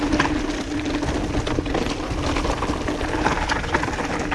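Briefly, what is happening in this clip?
Mountain bike rolling down a rough dirt trail: wind buffeting the camera microphone, with a rattle of knocks from the tyres and frame over stones and roots, and a steady hum underneath.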